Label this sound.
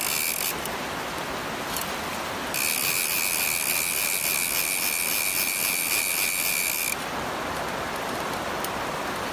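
fishing reel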